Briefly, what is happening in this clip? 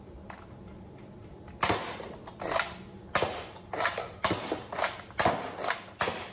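Nerf Elite 2.0 Trailblazer RD-8 pump-action dart blaster being pumped and fired again and again.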